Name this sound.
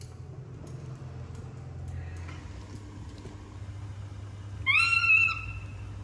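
monkey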